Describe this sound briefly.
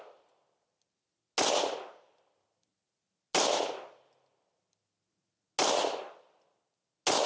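Sig Sauer P320 X5 9mm pistol firing subsonic Federal Syntech Action Pistol 150-grain rounds.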